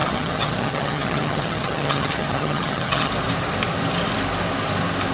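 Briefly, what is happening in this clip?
A steady mechanical hum with a few faint clicks scattered through it.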